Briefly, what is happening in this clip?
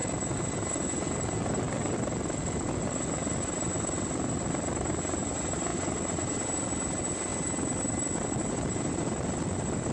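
Helicopter hovering close by: a steady, dense rotor and engine noise with a constant high-pitched whine.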